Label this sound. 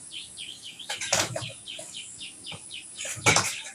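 animal chirp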